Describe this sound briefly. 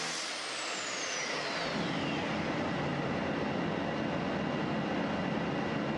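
Electric belt sander running against a laminated wood surface, a steady grinding rush of sanding.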